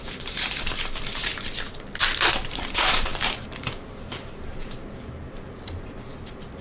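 A foil trading-card pack wrapper being torn open and crinkled, with a few sharp crackles near the middle, the loudest about three seconds in. Afterwards, only faint light ticks.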